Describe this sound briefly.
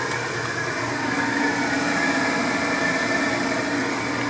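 Steady mechanical hum of a running machine.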